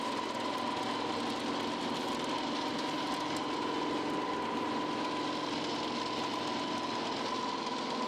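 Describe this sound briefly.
Horizontal ring-die feed pellet mill running steadily while meal is fed into it: a constant machine hum with a steady high whine.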